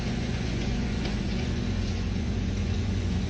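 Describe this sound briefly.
John Deere riding lawn tractor's engine running at a steady speed while it tows a plug aerator across the lawn.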